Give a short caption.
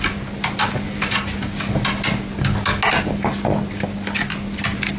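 An old Cavalier King Charles spaniel's claws clicking and paws tapping on wooden stair treads as it comes down the stairs step by step.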